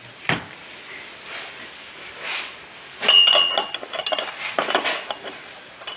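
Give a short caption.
Metal tongs clinking against the inside of a Pyrex glass beaker while trying to grip a coin.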